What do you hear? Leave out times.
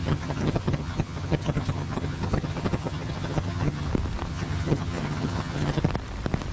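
Heavy rain falling steadily, a dense hiss full of close drop ticks.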